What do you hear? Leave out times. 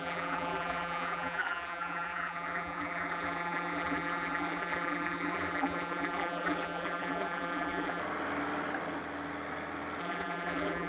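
Fiat 640 tractor's diesel engine labouring under a heavy load as it pulls a trolley of sugarcane.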